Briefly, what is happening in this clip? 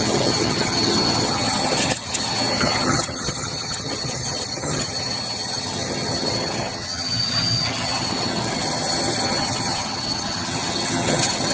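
Vacuum cleaner running steadily as its crevice tool sucks up sequins and glitter from carpet, with a few sharp clicks and rattles as pieces go up the nozzle.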